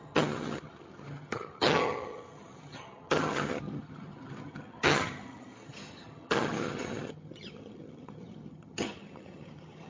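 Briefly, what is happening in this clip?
Aggressive inline skates rolling on pavement and grinding along concrete ledges and metal handrails, with more than a dozen sharp landing clacks and slaps.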